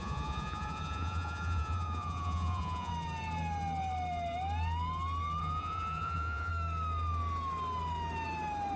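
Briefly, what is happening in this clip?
Police car siren wailing.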